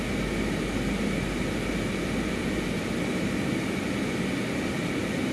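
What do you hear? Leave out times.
Steady background hum and hiss heard from inside a car with its engine running.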